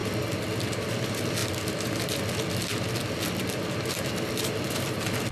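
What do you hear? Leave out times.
Plastic poly mailer bag crinkling and rustling as it is handled and opened by hand, in many quick crackles.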